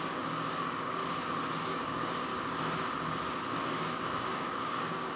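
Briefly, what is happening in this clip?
A machine running steadily: a constant hum with an even hiss on top, unchanging throughout.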